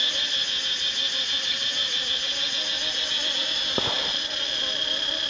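Steady high-pitched insect chorus, a fast pulsing chirr, with a single click about three and a half seconds in.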